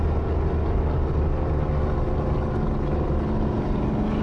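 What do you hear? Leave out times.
Straight-piped Detroit Diesel 12V71 two-stroke V12 in a loaded 1975 Peterbilt, running hard through dual 6-inch straight stacks, heard from inside a car alongside.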